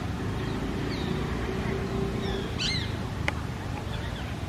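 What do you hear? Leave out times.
Rose-ringed parakeets giving a few short, high calls over a steady low background rumble.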